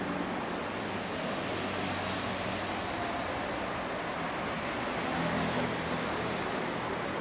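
A steady, even rushing background noise with no distinct events: the ambience of an indoor car lot.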